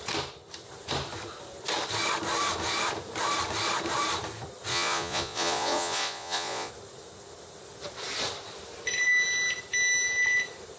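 Epson XP-605 inkjet printer's print-head carriage motor whirring and clicking as the carriage travels across after the ink cartridges are reseated, while the printer re-checks them. Two steady beeps from the printer follow about eight and a half seconds in, and a short beep comes at the very end.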